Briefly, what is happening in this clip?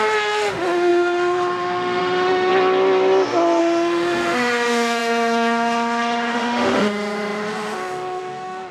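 1990s Super Touring racing car's 2-litre engine at high revs, climbing in pitch through each gear with sharp breaks at the gear changes.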